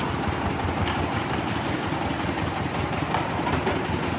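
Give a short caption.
Engine of a truck concrete mixer pump running steadily.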